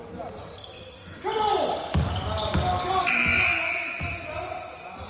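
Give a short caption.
Basketball game in a gymnasium: untranscribed shouts from players and spectators, and a ball bouncing on the wooden court, in a large echoing hall.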